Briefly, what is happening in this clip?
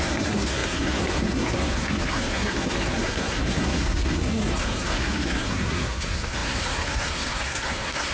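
Steady hiss of rain with low rumbles of thunder.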